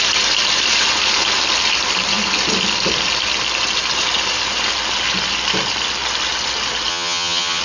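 Marinated chicken pieces frying in hot oil in a wok: a steady sizzle with small crackling pops, getting gradually a little quieter.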